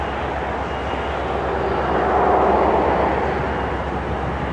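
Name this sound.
diesel locomotive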